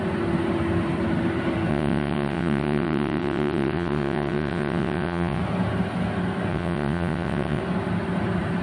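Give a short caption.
Coach bus driving, heard from inside the passenger cabin: a steady drone of engine and road noise, with the engine note changing pitch now and then as the bus moves along.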